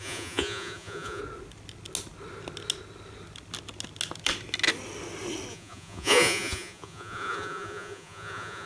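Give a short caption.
Plastic CD jewel case being handled and opened: a series of sharp clicks and snaps.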